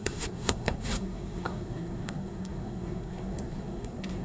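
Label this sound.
slime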